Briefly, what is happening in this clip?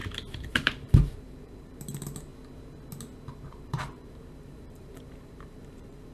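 Computer keyboard typing in short bursts of keystrokes.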